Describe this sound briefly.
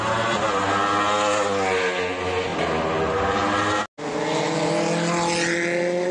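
Open-wheel race car engines running at high revs on the circuit.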